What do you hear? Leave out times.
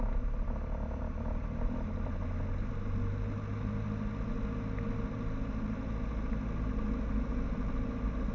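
Cessna 152's four-cylinder Lycoming engine and propeller running at taxi power, heard from inside the cabin.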